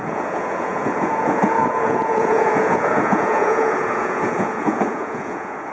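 Freight train of tank wagons rolling through, wheels clattering over rail joints and points, with a faint squealing tone in the middle; the sound eases off near the end.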